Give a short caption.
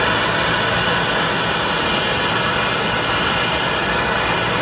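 MAP gas hand torch burning steadily, its flame making a constant rushing noise with a few faint steady tones in it, while it heats a copper pipe joint to brazing temperature.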